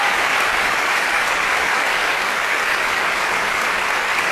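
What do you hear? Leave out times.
Concert hall audience applauding steadily.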